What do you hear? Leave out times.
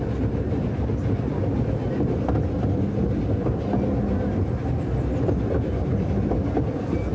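A 12¼-inch gauge miniature steam railway train running steadily along the track: a continuous low rumble with scattered clicks of the wheels over the rails.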